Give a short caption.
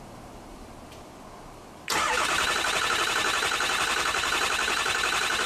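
Diesel truck engine cranked over by its starter with the key out, so it turns without firing, powered by the solenoid wire held to the battery's positive terminal.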